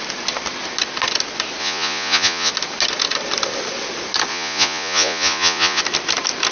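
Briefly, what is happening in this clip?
Socket ratchet clicking in quick runs as the nuts on the AC condenser's refrigerant pipe connections are undone, mixed with scattered sharper metal clicks.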